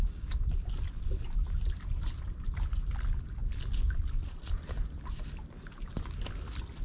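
Wind rumbling and buffeting on the microphone over splashing sea water at a rocky shore, with scattered light clicks.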